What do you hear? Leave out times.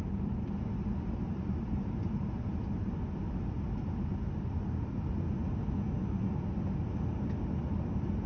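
Cabin noise of a Boeing 737-800 taxiing, heard from a seat by the wing: a steady low rumble from its CFM56-7B engines at idle and its wheels rolling over the taxiway.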